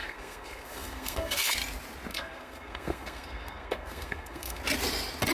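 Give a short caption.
A flat hand scraper scraping soil and grit along the edge of a stone grave slab.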